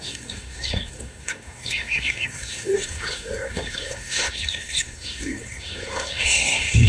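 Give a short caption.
Ducklings peeping softly in a huddle.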